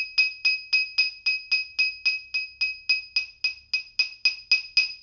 Sound effects > Other
Glass applause 33
applause, cling, clinging, FR-AV2, glass, individual, indoor, NT5, person, Rode, single, solo-crowd, stemware, Tascam, wine-glass, XY